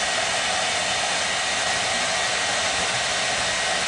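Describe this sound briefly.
Handheld electric hair dryer running steadily, a loud even rush of air with a faint steady whine.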